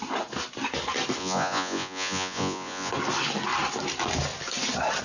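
Corrugated cardboard box flaps being pulled open and worked by hand: a run of rustles, scrapes and light scuffs.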